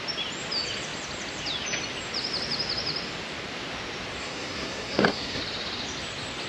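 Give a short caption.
Riverside ambience: songbirds singing repeated high chirping and trilling phrases over a steady hiss of running water.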